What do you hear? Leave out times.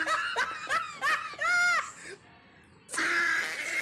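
A woman laughing in two long bouts.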